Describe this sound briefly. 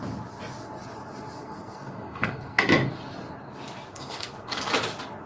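Whiteboard eraser rubbing across a whiteboard in repeated wiping strokes.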